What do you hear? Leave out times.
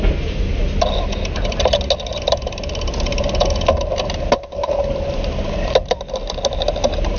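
A bicycle rattling and rumbling as it rolls over stone-mosaic cobble pavement, with frequent irregular sharp clicks from the frame and the camera mount, over a steady low city rumble.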